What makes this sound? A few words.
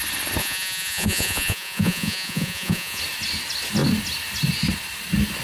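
hoe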